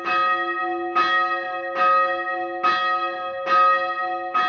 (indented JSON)
{
  "title": "Muzeum Kaszubski Park Etnograficzny im. Teodory i Izydora Gulgowskich we Wdzydzach Kiszewskich, Wdzy - Dzwony kościelne. Church bells.",
  "date": "2014-06-08 15:35:00",
  "description": "Dzwony kościelne na terenie Muzeum Kaszubskiego Parku Etnograficznego. Dźwięki nagrano podczas projektu \"Dźwiękohisotrie. Badania nad pamięcią dźwiękową Kaszubów.",
  "latitude": "54.01",
  "longitude": "17.94",
  "altitude": "143",
  "timezone": "Europe/Warsaw"
}